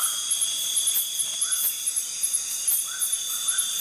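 Night chorus of crickets and other insects: steady high-pitched trilling with a fast, even chirping over it. Short rising calls from another animal come in runs of two or three.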